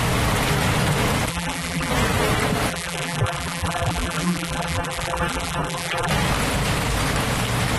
Ascolto il tuo cuore, città. I listen to your heart, city. Several chapters **SCROLL DOWN FOR ALL RECORDINGS** - Round midnight with light rain in the time of COVID19 Soundscape
"Round midnight with light rain in the time of COVID19" Soundscape
Chapter CIII of Ascolto il tuo cuore, città, I listen to your heart, city
Monday, June 8th – Tuesday June 9th 2020. Fixed position on an internal terrace at San Salvario district Turin, ninety-one days after (but day thirty-seven of Phase II and day twenty-four of Phase IIB and day eighteen of Phase IIC) of emergency disposition due to the epidemic of COVID19.
Start at 11:42 p.m. end at 00:01 a.m. duration of recording 19'22''.
8 June 2020, 23:42